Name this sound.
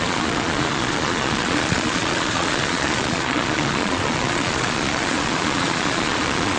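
river rapids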